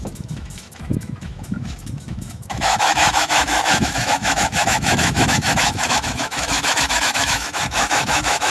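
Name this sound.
sandpaper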